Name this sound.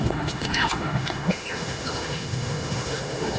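metal parts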